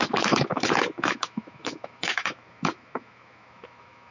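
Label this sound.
plastic bag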